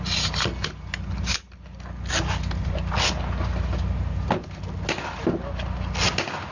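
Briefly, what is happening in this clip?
Sharp clicks and knocks of a DRD Tactical M762 takedown rifle's parts being handled and fitted, with parts taken from and set into a hard case, over a steady low hum.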